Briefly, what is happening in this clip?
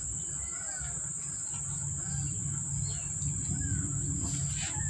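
Two-week-old kittens mewing: many short, thin cries that rise and fall in pitch, often overlapping, over a steady high insect drone.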